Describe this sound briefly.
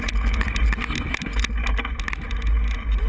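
Mountain bike riding a dirt singletrack: a constant heavy wind rumble on the camera's microphone, with the bike's rattles and knocks over the rough trail.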